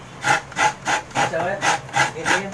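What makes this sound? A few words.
coconut grater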